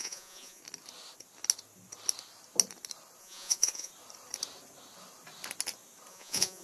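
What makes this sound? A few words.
knife scraping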